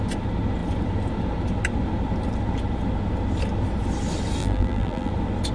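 Steady low rumble of a running car heard from inside the cabin, with a few short clicks from eating with a plastic spoon.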